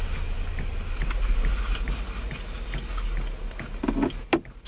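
Steady low rumble inside a pickup truck's cab, with faint small ticks. A single sharp click comes about four and a half seconds in, after which the rumble fades.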